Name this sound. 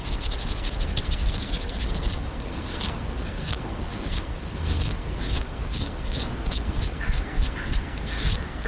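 makeup tool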